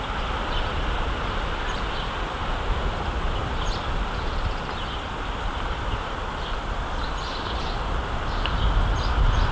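Wind buffeting the microphone in a low rumble that grows stronger near the end, with scattered short bird chirps over a steady high hiss.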